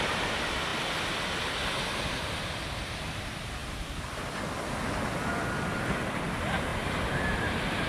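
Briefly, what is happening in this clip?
Fairly large ocean surf breaking and washing up a sandy beach in a continuous rush.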